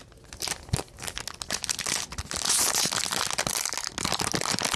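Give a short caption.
Foil wrapper of a 2002 Fleer Triple Crown baseball card pack crinkling as it is handled and torn open.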